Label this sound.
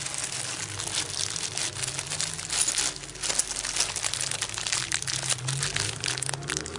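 plastic bag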